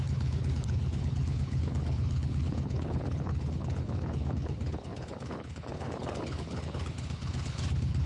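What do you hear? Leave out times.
Harley-Davidson FXSB Breakout's air-cooled V-twin idling steadily through its exhaust, with a loping, even beat.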